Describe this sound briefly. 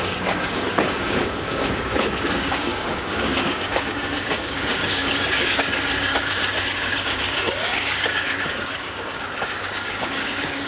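A train running along the rails: a steady, even noise with a low hum underneath.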